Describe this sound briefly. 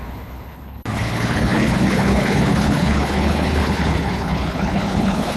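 Cars driving past on a road one after another, about five pass-bys, each rising and fading as it goes by.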